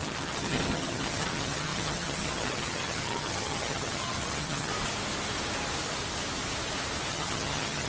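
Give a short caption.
Steady rainfall.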